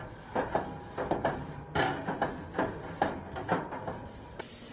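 Grates of a gas barbecue grill being scraped clean with a long-handled grill tool: about a dozen quick, rasping strokes with a metallic ring, roughly three a second. Near the end a steady hiss begins.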